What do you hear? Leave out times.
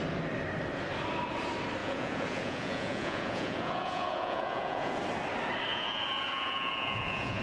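Ice hockey play in an indoor rink: a steady wash of skates on ice, with many sharp clacks of sticks and puck, and indistinct voices calling out, all echoing in the arena.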